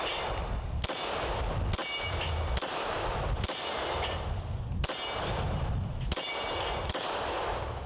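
Canik TP9SFx 9mm pistol fired about nine times at a slow, uneven pace of roughly one shot a second. Each shot is followed by a high metallic ring from the steel targets being hit.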